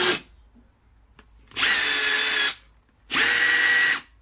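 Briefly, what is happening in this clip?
Cordless 18V rivet guns pulling quarter-inch (6.4 mm) rivets held in free air.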